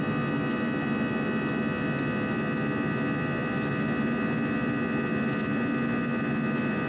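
Airbus A320's jet engines in flight, heard inside the cabin: a steady low drone under a steady high whine.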